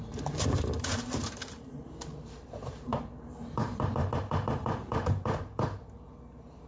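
A paper sheet rustling and crinkling as it is spread and smoothed over a baking sheet. About three and a half seconds in comes a quick run of about ten light taps over two seconds, then it goes quiet.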